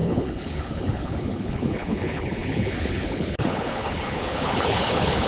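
Ocean surf washing on a beach, with wind buffeting the microphone; the wash swells about four and a half seconds in, and a short high cry sounds near the end.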